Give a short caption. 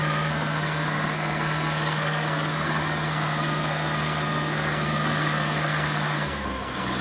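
Zetor tractor's diesel engine running steadily at low speed, heard from inside the cab.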